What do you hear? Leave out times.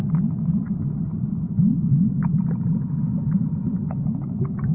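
Muffled underwater ambience: a steady low rumble packed with short rising gurgles, with faint scattered ticks.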